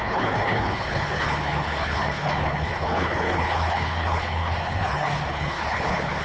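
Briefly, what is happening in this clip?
Electric 1/10-scale 2WD RC buggies racing on an indoor clay track: motor whine and tyre noise over a steady low hum.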